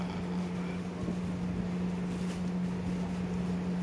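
A steady machine hum: a constant low drone over an even rushing noise.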